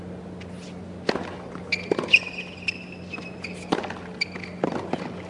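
Tennis rally on a hard court: several sharp knocks of racket strikes and ball bounces, with shoes squeaking on the court in the middle, over a low steady hum.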